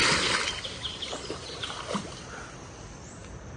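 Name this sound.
water splash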